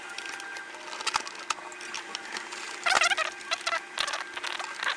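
Small plastic clicks and rattles from a Nerf Rival Kronos blaster's shell being handled and screwed back together with a Phillips screwdriver, with a short burst of clattering about three seconds in.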